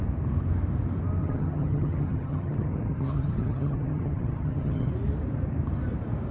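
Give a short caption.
A tabby cat giving a few faint, short mews over a steady low outdoor rumble.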